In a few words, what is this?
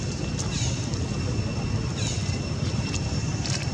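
animal call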